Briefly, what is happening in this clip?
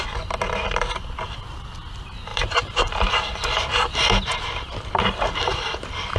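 Handling noise.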